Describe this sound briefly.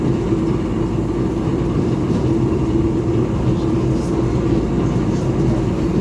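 An electric commuter train running along the line, heard from inside the passenger car: a steady rumble of wheels on rails with a constant hum.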